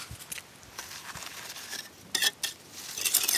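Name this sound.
scraping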